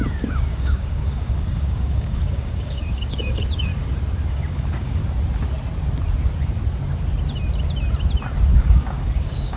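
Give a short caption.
Outdoor ambience: a low rumble of wind on the microphone, with small birds chirping on and off.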